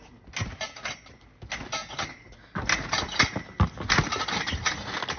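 A person bouncing on a backyard trampoline: repeated thumps of the mat with the metal springs jangling and squeaking. It gets busier and louder from about three seconds in.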